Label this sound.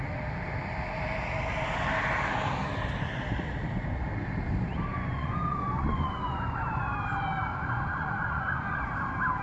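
police siren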